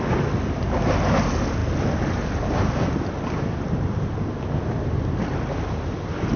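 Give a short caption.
Wind buffeting the microphone over the wash of water.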